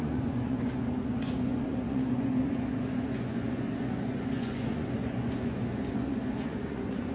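A steady mechanical hum, the same pitch throughout, with a few faint clicks over it.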